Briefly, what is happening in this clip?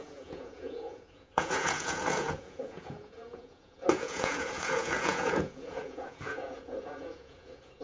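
Electric arc welding crackling in four short runs, each starting and stopping abruptly as the arc is struck and broken.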